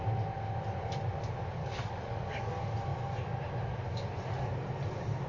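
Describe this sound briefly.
JR East 253 series electric limited express train running along the track, heard from inside the passenger cabin.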